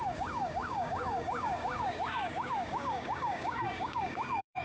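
Fire engine siren on a fast yelp, its pitch sweeping up and down about three times a second. The sound cuts out abruptly near the end.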